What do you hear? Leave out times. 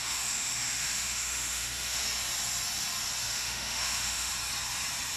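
Steady hiss of background noise with a low hum underneath, unchanging, with no distinct knocks or other events.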